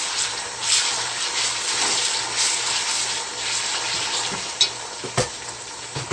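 Sliced onions and ginger-garlic paste sizzling in hot oil in a metal pot, stirred with a metal slotted spoon that scrapes the pot. A few sharp metal clinks come near the end.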